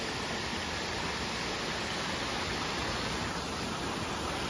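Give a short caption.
Small mountain creek rushing steadily over rocks and down a short cascade into a pool, an even, unbroken water noise.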